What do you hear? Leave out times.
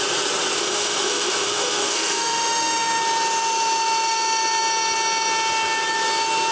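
Table-mounted router running steadily as its dovetail bit cuts slots in a board clamped to the jig's carriage.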